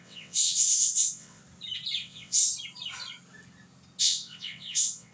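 Small birds chirping in three short bursts of quick, high calls with quieter gaps between them, over a faint steady low hum.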